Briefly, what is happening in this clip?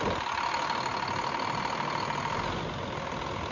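Cummins ISM turbocharged diesel engine of a heavy Western Star truck idling, heard close at the open engine bay.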